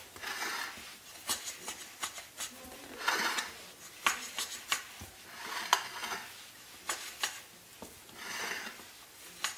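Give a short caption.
A metal cake pan and its lid being handled on a counter.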